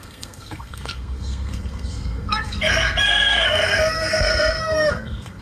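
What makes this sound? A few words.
rooster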